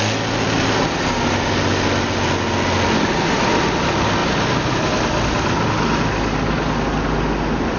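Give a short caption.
A combine harvester's diesel engine running loud and steady after a quick rise in revs.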